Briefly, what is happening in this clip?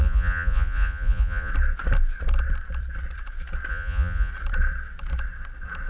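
Downhill mountain bike run heard from a GoPro: a heavy, fluctuating wind rumble on the microphone with a steady high-pitched hum over it, and the Scott Gambler's knocks and rattles as it hits bumps in the trail. The knocks are most frequent from about a quarter to nearly half way through.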